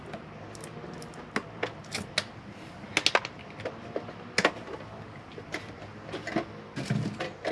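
Screwdriver taking the small screws out of a CCTV DVR's case, then the case being handled: a string of irregular light clicks and taps.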